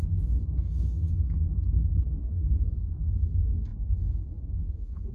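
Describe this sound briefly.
Steady low rumble of a car's engine and tyres, heard from inside the cabin while it drives slowly.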